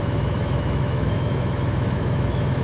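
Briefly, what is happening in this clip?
Fire engine's motor running steadily while pumping water to charged hose lines.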